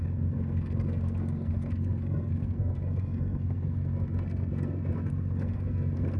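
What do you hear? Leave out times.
Car driving along an unpaved dirt road, a steady low drone of engine and tyre noise.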